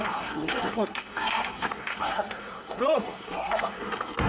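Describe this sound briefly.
Men shouting in short calls.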